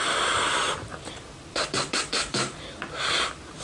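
Breath blown onto a small shotgun microphone as a mic check: a rushing puff of air in the first second and another about three seconds in, with a quick run of several short pops in between.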